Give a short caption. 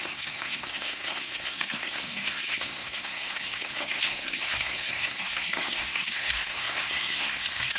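Breaded fish fillets sizzling in a frying pan, a steady high hiss that grows gradually louder.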